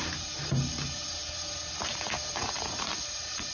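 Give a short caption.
A metal popcorn tin knocked and handled, ringing briefly from the first knock.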